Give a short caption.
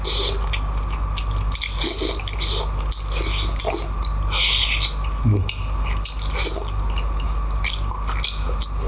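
Close-miked wet eating sounds: chewing, lip-smacking and sticky, squishy mouth noises on sauce-coated oxtail and beef tripe, coming irregularly over a steady low hum.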